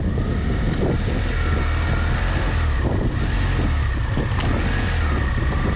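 BMW F700GS parallel-twin engine running steadily while the motorcycle rides along a dirt track, with wind rumbling on the helmet-camera microphone.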